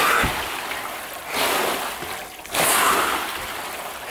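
Water rowing machines in use: the water in their tanks swishes in a swell about every second and a half with the short strokes, along with heavy breathing from the rowers.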